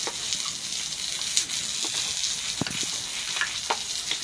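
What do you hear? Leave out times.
Water from a garden hose spraying and splattering onto a wet concrete patio: a steady hiss with many small splashes through it.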